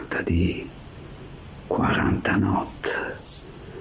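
A man's soft, close-up whispered speech in three short phrases, with hissing sibilants.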